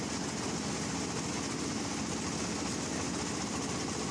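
Compact rice combine harvester (Crown CCH-7130 Hornet) running steadily and loudly, its engine held at full throttle to drive the harvesting and threshing machinery.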